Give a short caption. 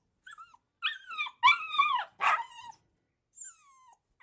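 Puppy whining and crying.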